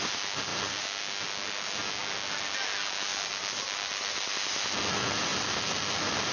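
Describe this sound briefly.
A radio recording of natural sferics: sharp crackles and clicks over a hiss.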